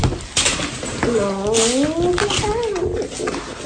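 Plastic and card blister packaging of a Pokémon card pack being handled, with a few sharp clicks and crinkles. A short wavering vocal sound comes about one and a half seconds in.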